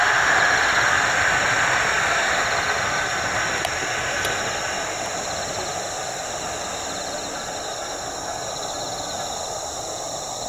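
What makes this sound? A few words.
fireworks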